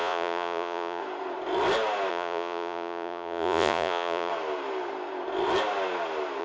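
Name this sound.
motorcycle engine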